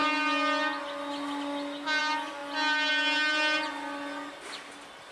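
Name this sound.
train horn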